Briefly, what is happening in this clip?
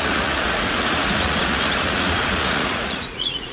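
Woodland songbirds.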